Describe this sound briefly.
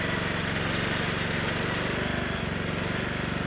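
Troy-Bilt Bronco lawn tractor's 19 hp Kohler Courage engine running steadily under load as it tows a cart of logs over rough, hilly ground. The engine note shifts a little as it works, with a few light knocks.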